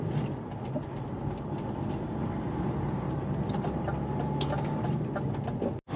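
Lorry (HGV) engine running steadily with road noise, heard from inside the cab while driving. The sound drops out for a split second about five and a half seconds in.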